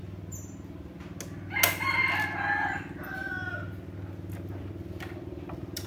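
A rooster crowing once, about two seconds in, the call falling away at its end. Under it runs a steady low hum, with a few faint clicks later on.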